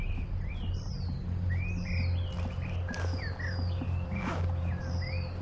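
Birds chirping: many short whistled calls, some rising and some falling in pitch, overlapping one another over a steady low rumble, with a faint steady hum joining about a third of the way in.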